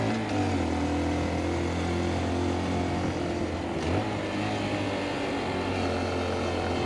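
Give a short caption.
Honda Monkey 125's single-cylinder four-stroke engine pulling under load on a twisting road, its note rising and falling with the throttle. It is broken by about five gear changes: downshifts with throttle blips and upshifts through the five-speed gearbox.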